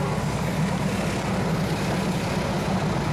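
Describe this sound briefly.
Diesel-electric locomotive-hauled passenger trains passing, engine running steadily under broad rolling noise of wheels on the rails.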